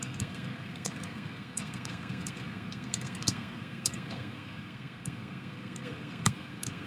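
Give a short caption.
Computer keyboard being typed on: irregular key clicks coming in short runs with pauses between them, a few keystrokes louder than the rest.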